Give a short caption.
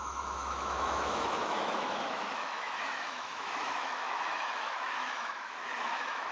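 A locomotive-hauled passenger train passing close by. A whine and rumble build as the locomotive nears.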